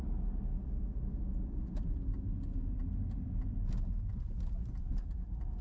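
Road and engine noise heard inside a moving car's cabin: a steady low rumble. Light clicks and rattles come and go from about two seconds in.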